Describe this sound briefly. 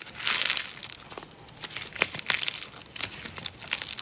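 Hands kneading and squeezing fluffy slime mixed with bits of foil.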